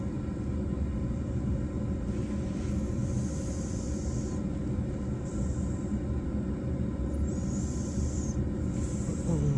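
Domestic cat purring in its sleep: a steady, even low rumble.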